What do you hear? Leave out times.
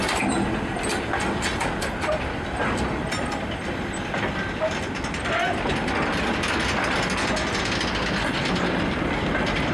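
Loaded steel mineral wagons of a coal train rolling past close by behind a steam tank locomotive, wheels clacking over the rail joints with knocks and clanks.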